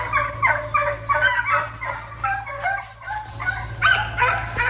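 Several young foxhounds baying as they run, a rapid run of overlapping calls with a short lull about two and a half seconds in.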